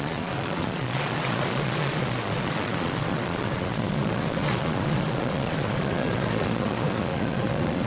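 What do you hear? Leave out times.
Outboard engines of a triple-outboard Boston Whaler cabin boat running at speed with a steady low drone, under the rush of its wake and waves and wind on the microphone.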